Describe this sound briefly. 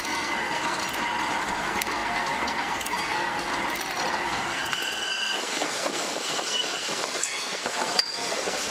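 Machine tools cutting steel bolt blanks: a milling cutter running through the metal with a steady mechanical clatter and high squealing tones.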